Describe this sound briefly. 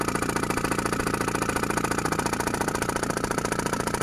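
Handheld pneumatic breaker (air jackhammer) hammering into hard red earth, a rapid continuous rattle of blows.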